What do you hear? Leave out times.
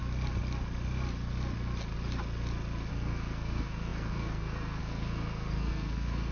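Motorcycle engine running at a steady pitch while riding, under a constant rushing noise.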